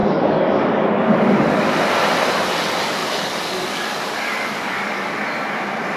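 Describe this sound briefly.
Rushing waterfall played through the exhibition's speakers with a waterfall projection.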